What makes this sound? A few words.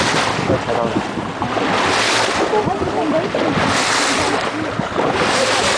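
boat wash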